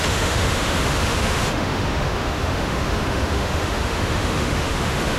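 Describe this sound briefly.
Steady rushing of a waterfall close by, with no distinct events.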